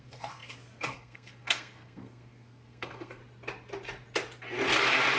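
A few clicks and knocks as the Nutribullet cup is handled, then about five seconds in the Nutribullet blender starts: a sudden loud motor whir with ice cubes and shake ingredients churning.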